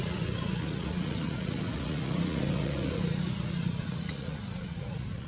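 Steady low engine hum of a motor vehicle in the background, easing off near the end.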